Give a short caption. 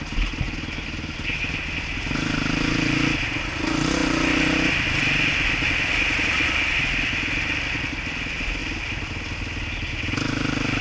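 Dirt bike engine running under a rider, picked up by a helmet-mounted camera, its revs rising and falling with the throttle over wind and trail noise.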